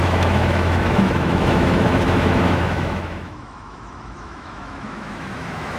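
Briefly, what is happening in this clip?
In-cabin engine drone and road noise from a big-turbo Mitsubishi Lancer Evolution X's turbocharged 2.0-litre four-cylinder, cruising steadily on the highway.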